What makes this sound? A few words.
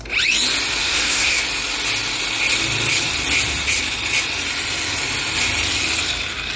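power tool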